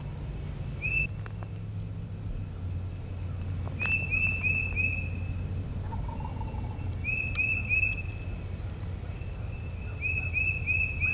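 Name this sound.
songbird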